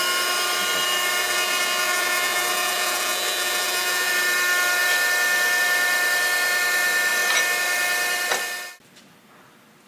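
Mattison 16" x 48" surface grinder running, a steady multi-tone machine whine, with a few short knocks as a steel block is shoved about on its energised magnetic chuck. The sound cuts off abruptly about nine seconds in.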